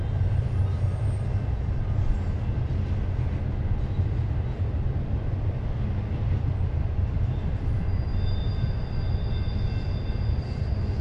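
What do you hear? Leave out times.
Intermodal freight train rolling past with a steady low rumble, its wheels giving off thin high-pitched squeals that come and go several times, the flange squeal of wheels on a curve.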